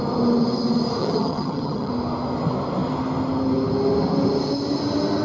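Basel Be 6/8 Flexity low-floor tram passing close by, with the rumble of its wheels on the rails and a steady whine that climbs slowly in pitch.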